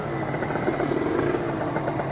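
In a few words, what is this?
motorcycle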